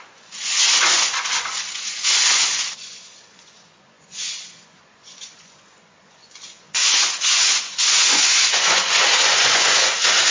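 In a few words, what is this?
plastic bag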